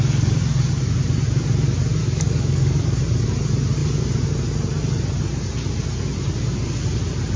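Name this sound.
background noise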